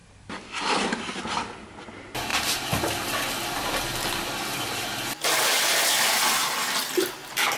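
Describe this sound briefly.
A thin cut-open plastic bottle crinkles and crackles in the hands.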